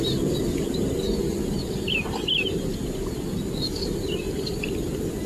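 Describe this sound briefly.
Small birds chirping in short, scattered calls over a steady low rushing background noise.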